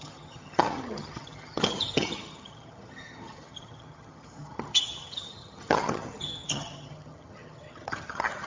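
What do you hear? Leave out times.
A tennis rally on a hard court.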